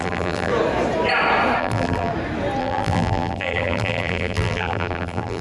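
Basketball being dribbled on a hardwood gym floor before a free throw, about five bounces in the second half, under spectators' chatter echoing in the gym.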